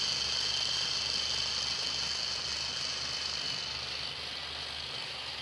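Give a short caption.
Small electric motor with a fan propeller, spinning a miniature universal-joint drive shaft and toy wheels.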